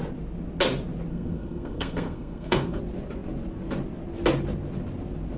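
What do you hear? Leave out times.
Hand-knotting a carpet on an upright loom.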